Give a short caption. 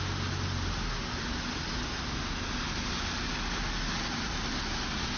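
Steady hiss of city traffic on a wet, slushy street: car tyres and engines.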